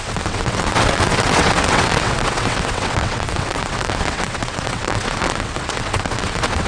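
Heavy rain falling as a steady hiss, with many single drops ticking sharply close by; it gets a little louder about a second in.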